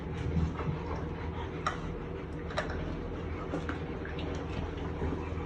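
A litter of puppies eating dry kibble from a metal bowl: irregular crunching and sharp clicks of kibble and teeth against the bowl, over a steady low hum.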